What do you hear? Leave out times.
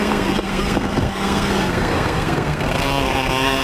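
A TAG100 kart's 100cc two-stroke engine, heard from on board the kart at racing speed. Its pitch climbs along the straights and drops each time the kart slows for a corner, rising and falling several times.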